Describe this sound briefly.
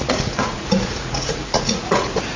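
Whisk stirring a dry flour-and-seasoning mix in a stainless steel bowl: quiet, irregular light clicks and ticks of the whisk against the metal.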